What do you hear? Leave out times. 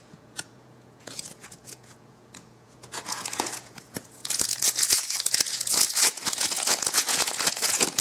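Hockey cards being handled and flipped through, with scattered light snaps and clicks.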